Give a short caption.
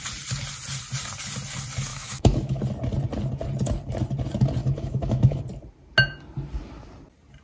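A wire whisk beating egg whites and sugar in a glass bowl.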